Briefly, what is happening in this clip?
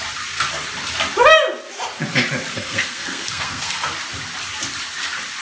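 Bathwater splashing and sloshing as a baby plays in a bathtub.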